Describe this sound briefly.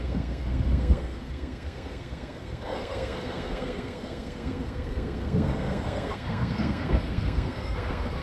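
City street traffic: a steady low rumble of passing vehicles.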